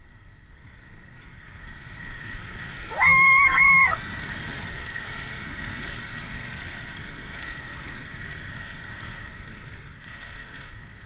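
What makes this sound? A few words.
snowboard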